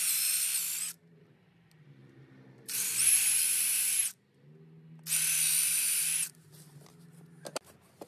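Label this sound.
cordless drill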